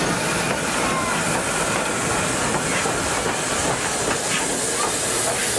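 LNER Peppercorn A1 class Pacific steam locomotive 60163 Tornado rolling slowly past with a steady loud hiss of steam. Several short knocks come from the wheels passing over rail joints in the second half.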